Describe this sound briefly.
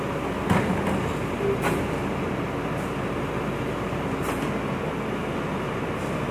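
Volvo FM 370 rear-loader refuse truck's diesel engine running steadily, with a few sharp knocks over it.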